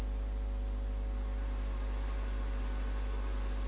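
Steady low electrical mains hum with fainter steady higher tones above it.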